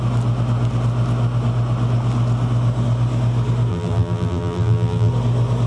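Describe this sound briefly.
Air conditioner's outdoor condensing unit running, a loud steady low hum that does not change.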